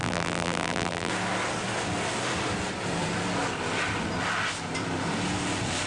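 Rock-crawler buggy's engine revving hard as it climbs a loose dirt and rock slope, its tyres spinning and spraying dirt and stones. Near the end a person gives a high shout that rises and then falls.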